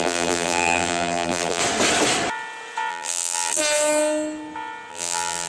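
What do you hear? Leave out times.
Railway horns from several different trains, joined with hard cuts.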